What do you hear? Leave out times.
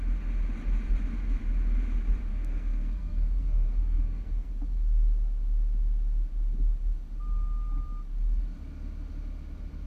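Toyota Land Cruiser driving over sand dunes.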